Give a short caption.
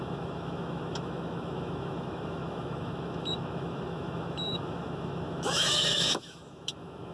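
Steady hum throughout.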